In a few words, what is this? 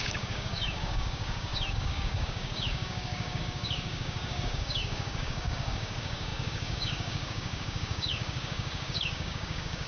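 water splash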